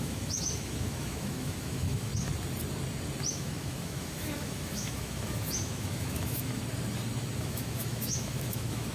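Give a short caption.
Forest ambience.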